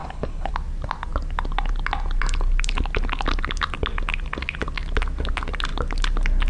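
Close-miked crackling and clicking: a dense, irregular run of small sharp clicks.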